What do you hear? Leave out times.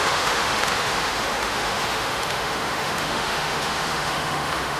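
Steady wind and rain noise on the microphone.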